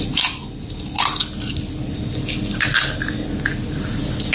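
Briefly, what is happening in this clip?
An egg being cracked open by hand over a frying pan: a few sharp shell cracks and crunches.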